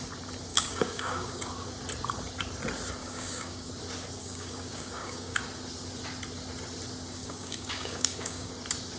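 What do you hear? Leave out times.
Close-up eating of a seafood boil: chewing and biting into crab and crawfish, with irregular sharp cracks and clicks as shells are broken and picked apart by hand.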